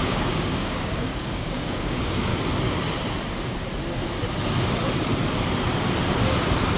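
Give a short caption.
A cruise ship's wake churning and rushing against the open sea, heard from high on deck as a steady hiss of foaming water.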